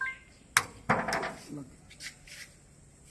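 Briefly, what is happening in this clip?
Scattered light metal clicks and knocks from hands working a shipping container's door locking handle and bolt seal.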